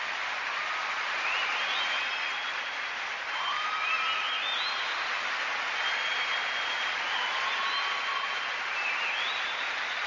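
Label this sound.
ambience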